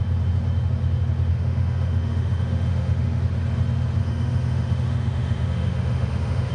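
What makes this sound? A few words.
freight train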